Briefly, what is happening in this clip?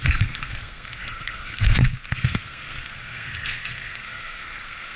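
Bike ride on wet pavement heard from a body-mounted action camera.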